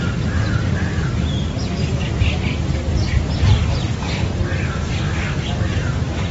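Several birds chirping and calling, short high calls scattered throughout, over a steady low rumble. A brief low thump a little past the middle.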